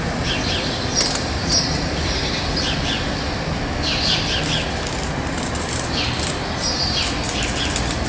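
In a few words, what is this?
cat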